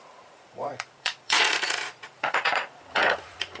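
Small metal parts from a plug, brass terminals and screws, dropped and clattering onto a wooden table: a sharp click, then a louder clink that rings on briefly about one and a half seconds in, followed by a few quick clicks.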